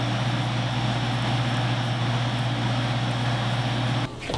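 A steady mechanical drone, a strong low hum under an even hiss, that cuts off suddenly about four seconds in.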